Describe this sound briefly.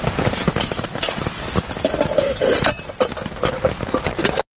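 Rain pattering on a tarp overhead as a dense, irregular ticking, with a few louder clinks of metal cookware as a Trangia kettle is nested into a cooking pot.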